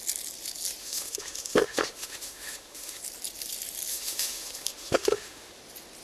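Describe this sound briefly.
Leaves and twigs rustling and crackling as cornelian cherries are picked by hand from overhead branches.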